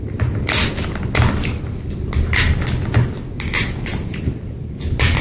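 Cooked crab shell being cracked and broken apart by hand or teeth: a series of sharp cracks and crunches, irregular, about seven over five seconds.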